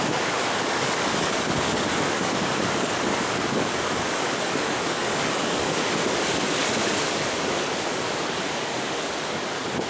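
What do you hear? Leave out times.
Strong coastal wind and sea surf making a steady rushing hiss, with wind buffeting the microphone.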